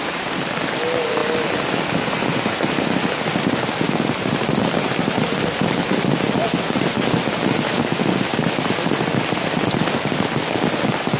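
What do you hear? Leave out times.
Steady rain falling on a wet road, with close drops tapping on an umbrella overhead.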